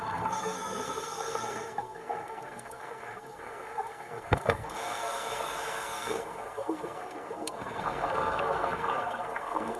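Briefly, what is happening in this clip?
Scuba breathing through a regulator underwater, in a slow, regular cycle: a short hiss on each inhale.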